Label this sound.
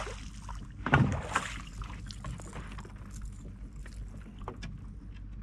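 fish splashing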